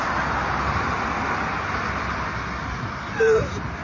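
Steady outdoor road-traffic noise picked up by a phone microphone, with a short voice sound about three and a half seconds in.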